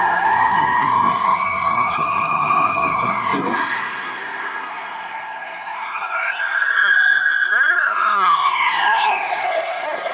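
Fire engine's siren wailing slowly up and down. After a brief click about three and a half seconds in, a second siren on a fire chief's pickup truck rises and sweeps, then falls steeply in pitch as the pickup passes close by.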